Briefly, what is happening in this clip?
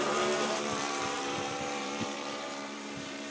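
Radio-controlled P-51 Mustang model's O.S. 95 glow engine droning in flight as the plane passes overhead.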